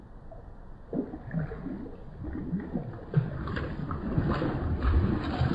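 A swan splashing in shallow pond water, the splashing starting about a second in and growing louder toward the end as it beats the surface.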